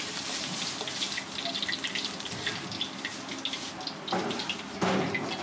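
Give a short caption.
Ribbon fish pieces deep-frying in hot oil in a wok: a steady sizzle dense with small crackles and pops.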